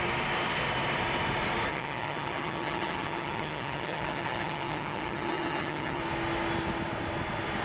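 Boeing 767-300ER's twin jet engines running at taxi power as the airliner rolls by: a steady rush of engine noise with a held whine and a low hum that strengthens partway through.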